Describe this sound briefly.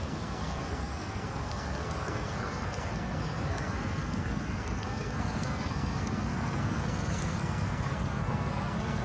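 Batter-coated green chillies (mirchi bhajji) deep-frying in a large kadai of hot oil: a steady, crackling sizzle of bubbling oil. A steady low rumble runs underneath.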